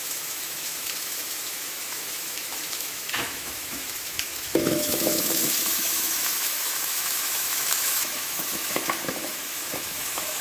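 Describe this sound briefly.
Chopped spring onions frying in an aluminium pot on a gas burner.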